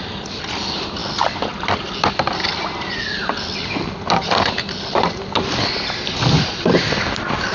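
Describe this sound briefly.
Scattered sharp clicks and knocks of fishing tackle being handled in a small fibreglass boat: a lure held in gloved hands, the rod and reel moved, gear bumping the hull.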